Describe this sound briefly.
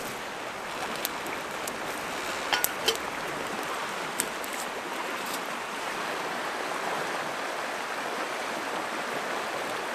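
River rapids rushing steadily, with a few short sharp clicks and snaps over the top.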